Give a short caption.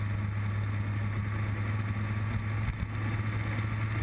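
Motorcycle engine running steadily at cruising speed, a constant hum under heavy rushing wind noise on the onboard camera.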